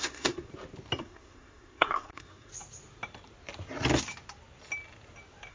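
Kitchen containers being handled on a table: a plastic colander, a steel bowl and a glass jar. Scattered clinks and knocks, with a longer, louder rattle about three and a half seconds in.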